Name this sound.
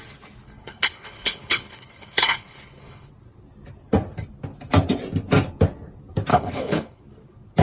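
dishes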